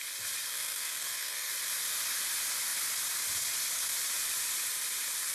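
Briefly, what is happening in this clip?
Seasoned fish fillets sizzling as they pan-fry in hot oil.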